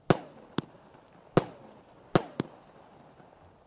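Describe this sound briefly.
A 36-shot fireworks battery (cake) firing its shots.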